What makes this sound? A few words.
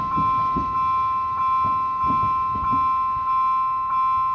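train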